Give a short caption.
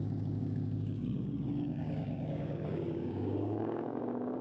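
2019 Ford Mustang GT's 5.0-litre V8 running at low revs as the car backs out.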